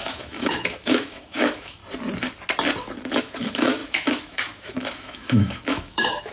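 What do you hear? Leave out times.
Eating by hand: fingers working rice and patin fish on a plate, with small mouth and chewing clicks.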